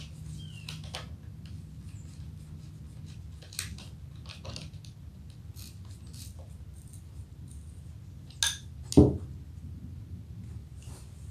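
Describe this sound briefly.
Small steel musket lock parts and screws being handled and fitted by hand: scattered faint clicks and taps.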